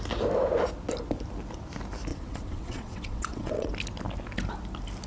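Biting into a slice of quiche with shortcrust pastry and chewing it, close to the microphone, with a few small sharp mouth clicks.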